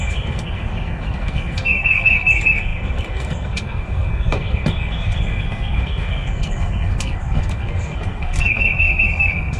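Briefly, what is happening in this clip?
Wild birds calling outdoors.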